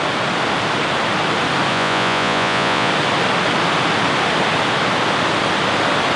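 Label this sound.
waterfall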